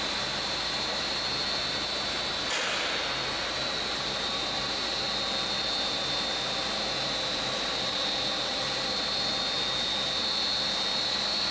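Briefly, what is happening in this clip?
Plastic sealing-strip extrusion line running.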